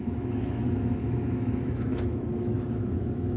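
Steady low mechanical hum and rumble holding one constant pitch, like machinery running.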